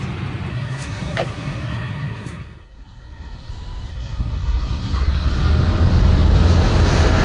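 Jet airliner noise: a steady low cabin rumble, then after a brief drop the engines spool up, with a faint rising whine and a low rumble that grows steadily louder, as on the takeoff run.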